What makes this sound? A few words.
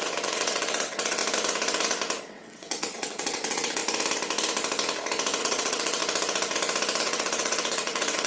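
scooter engine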